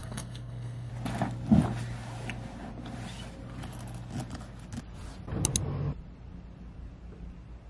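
Backpack being unpacked onto a desk: fabric rustling and items knocking and clinking, with a heavier thump about one and a half seconds in and two sharp clicks a little after halfway, over a steady low hum that stops soon after.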